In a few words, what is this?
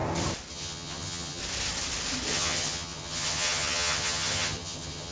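rustling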